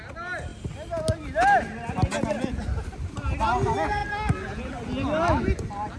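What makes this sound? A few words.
players' voices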